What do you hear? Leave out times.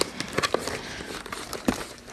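Irregular plastic clicks, scrapes and rubbing as the earmuff mount of an Eartec Comstar headset is pushed and wiggled into the tight-fitting side slot of a Petzl helmet.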